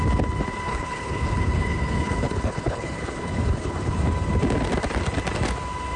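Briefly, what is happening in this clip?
UH-60 Black Hawk helicopter in flight, heard from inside the cabin: steady, loud rotor and engine noise with a steady high whine.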